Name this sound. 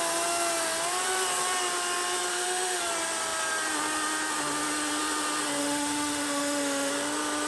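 chainsaw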